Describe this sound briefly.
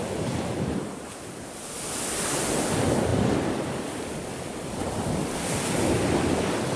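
Heavy storm surf breaking and washing up the beach in repeated surges, with wind gusting against the microphone.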